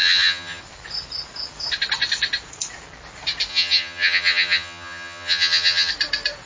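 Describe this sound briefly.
A chorus of frogs and insects.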